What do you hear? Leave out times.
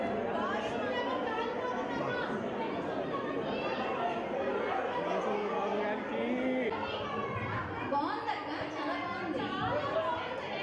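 Crowd chatter: many voices talking at once, steady throughout, with a voice over the microphone among them.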